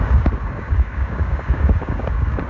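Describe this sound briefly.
Car driving, heard from inside: a steady low road rumble on a dirt track.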